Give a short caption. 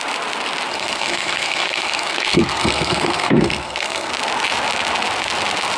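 Sausages and chopped vegetables sizzling on a hot flat-top griddle: a steady hiss with fine crackles.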